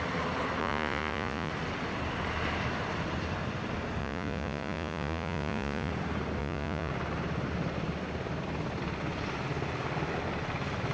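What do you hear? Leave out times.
Sikorsky UH-60 Black Hawk military helicopters flying a low display pass, their rotors and twin turboshaft engines running steadily.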